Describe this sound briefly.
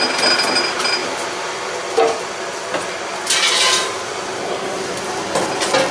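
Light metallic clinks and short rings of blacksmith's tongs and steel stock being handled at a forge.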